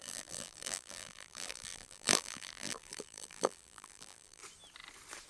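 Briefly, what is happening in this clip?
A knife scraping the scales off a whole fish in quick, repeated strokes.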